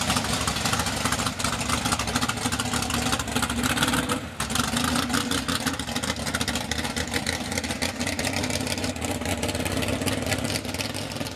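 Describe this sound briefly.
Lifted mud truck's engine running under the steady hiss of pressure-washer spray.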